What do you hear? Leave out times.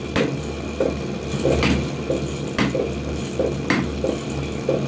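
Wood lathe running with a steady hum while a hand chisel cuts the spinning wood blank.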